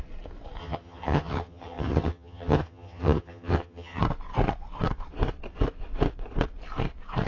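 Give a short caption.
Close-miked crunching and chewing of soft freezer frost: a steady run of rapid, crisp crunches.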